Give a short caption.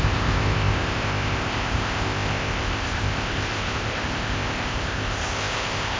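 Busy city road traffic: a steady low rumble of bus and car engines passing.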